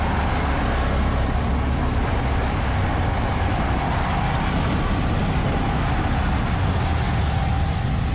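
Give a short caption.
Continuous road traffic noise on a city street, steady throughout.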